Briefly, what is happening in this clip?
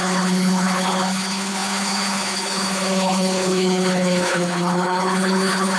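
Handsaw cutting through a softwood trim board in rapid, even strokes.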